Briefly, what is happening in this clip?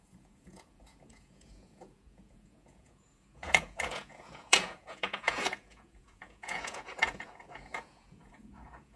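Handling noise: a screwdriver and wires clicking and rustling at a small speed-controller circuit board's screw terminal block. The clicks are scattered.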